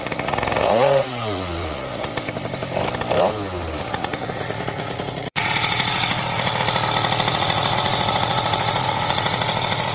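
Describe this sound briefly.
Aprilia SR50R scooter's race-built two-stroke engine, with a high-revving cylinder kit and Yasuni exhaust, idling after a fresh start.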